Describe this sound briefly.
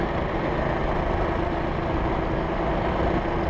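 Small single-cylinder go kart engine running steadily while driving along.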